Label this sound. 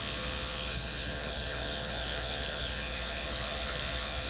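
hair clippers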